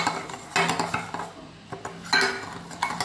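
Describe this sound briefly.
A metal spoon stirring instant coffee, sugar and hot water in a glass bowl, clinking and scraping against the glass in irregular clusters of sharp clicks.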